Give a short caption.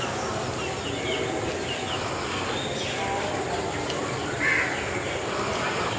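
Open-air background noise with a few faint, short bird calls.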